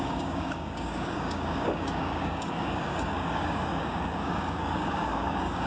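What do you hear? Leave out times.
Heavy truck's diesel engine running steadily, heard from inside the cab as the truck moves slowly or idles.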